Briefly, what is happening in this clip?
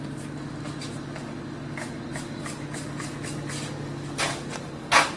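Scattered short knocks, scuffs and rustles over a steady low hum.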